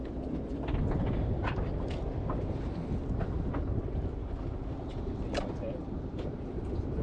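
Steady low rumble of wind buffeting the microphone on a boat, with scattered knocks and clicks as a halibut is handled and laid on a measuring board.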